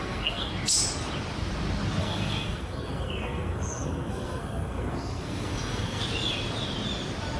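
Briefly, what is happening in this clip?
Outdoor ambience: birds chirping over a steady background noise.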